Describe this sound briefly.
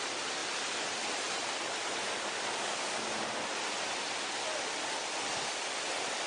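Steady, loud rushing of water from an artificial waterfall and stream channels on a mini-golf course.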